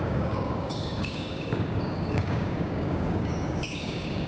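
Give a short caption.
Basketball being played on a gym court: sneakers squeak sharply on the floor several times and a ball bounces, over the steady hubbub of the hall.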